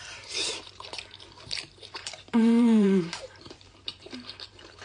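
Close-up wet chewing and mouth clicks of a person eating a saucy soup dumpling, with a soft slurping hiss near the start. A short hummed "mmm", falling in pitch, comes about two and a half seconds in and is the loudest sound.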